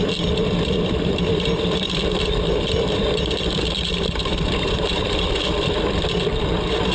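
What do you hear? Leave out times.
Steady rush of wind and tyre rumble on a bike-mounted camera's microphone as a mountain bike rolls along a dirt and gravel trail.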